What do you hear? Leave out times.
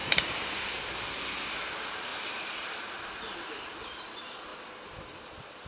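Steady outdoor background hiss from a nest-camera microphone, slowly fading.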